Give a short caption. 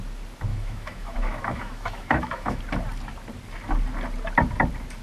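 Kayak paddle blades dipping and splashing into the water stroke after stroke, in an uneven rhythm over a low steady rumble.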